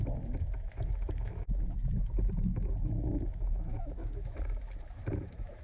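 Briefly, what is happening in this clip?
Muffled underwater rumble of water moving against a submerged camera housing, with irregular swishes as the diver swims.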